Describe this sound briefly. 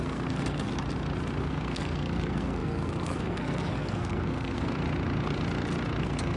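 Steady low drone of a boat engine running.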